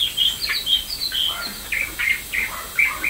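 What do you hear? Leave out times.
Domestic canary singing.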